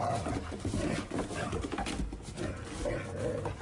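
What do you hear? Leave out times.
A dog vocalising while it runs and scrabbles about on a snow-dusted wooden deck, with a busy run of short knocks and scuffs from its paws.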